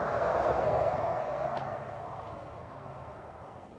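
A distant engine drone passing by, swelling during the first second and then fading slowly away.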